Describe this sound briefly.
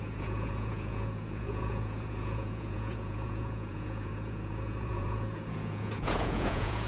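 An engine running steadily with a low hum, starting abruptly out of silence.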